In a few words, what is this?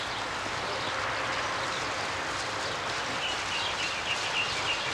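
ambient noise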